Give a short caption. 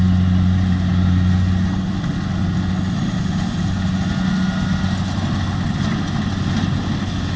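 Kubota DC70 rice combine harvester's diesel engine running steadily at working speed as it cuts and threshes ripe rice, a constant low drone.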